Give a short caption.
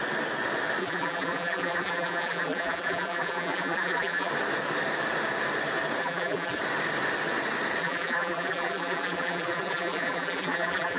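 Large gas torch burning with a steady, loud hiss from its blue flame.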